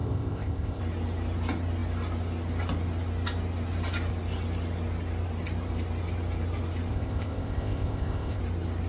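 A steady low hum throughout, with a few faint, short scratchy strokes of a grooming brush through a dog's dry coat between about two and six seconds in.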